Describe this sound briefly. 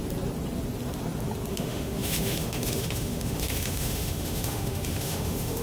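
Assorted beef intestines (sogopchang) sizzling and crackling on a hot griddle pan, with scattered sharp pops over a steady low rumble.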